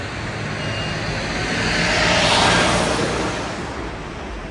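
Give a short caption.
Street traffic: a vehicle drives past close by.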